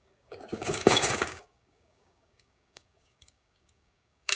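9mm cartridges being loaded by hand into a nearly full Grand Power Stribog magazine: a scraping, rustling bit of handling about half a second in, then a faint click at about three seconds and a sharper snap at about four and a half seconds as a round is pressed down and snaps into place against the stiff spring.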